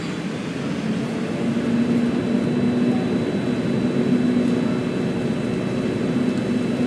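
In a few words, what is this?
jet engine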